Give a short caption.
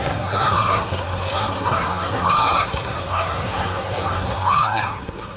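A flock of domestic geese honking over and over, in short repeated calls from several birds.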